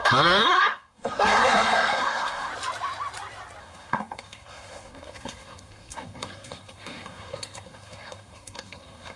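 A loud vocal exclamation with a pitch that slides down and back up, then, after a brief cut-out, a burst of laughter that fades away over about two seconds. After that only faint scattered clicks and smacks of hands and mouths eating.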